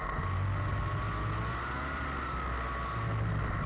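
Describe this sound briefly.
Paramotor engine and propeller running steadily in flight. Its pitch dips and recovers slightly a few times.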